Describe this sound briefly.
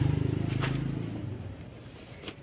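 A sharp ringing clink.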